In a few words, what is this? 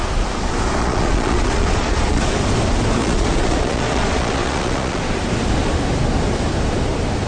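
sea waves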